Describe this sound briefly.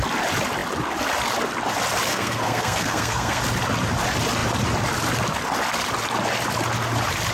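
Boat engine running with a steady low drone that fades and returns in stretches, over a continuous rush of waves and wind on the microphone.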